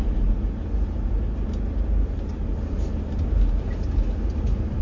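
Toyota Fortuner diesel SUV driving slowly, heard from inside the cabin as a steady low engine and road rumble with a few faint ticks.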